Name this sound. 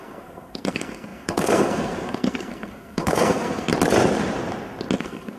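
firework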